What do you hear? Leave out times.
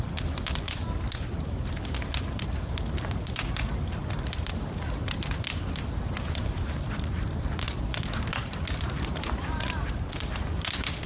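Bonfire of stacked logs and bamboo poles burning, with many sharp, irregular crackles and pops over a low steady rumble.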